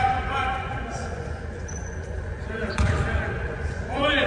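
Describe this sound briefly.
A basketball bouncing on a hardwood gym floor in a series of dribbles and knocks, with players' voices echoing in the large hall.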